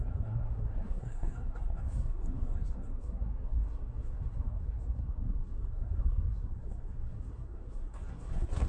Agn s at work Les Taillés RadioFreeRobots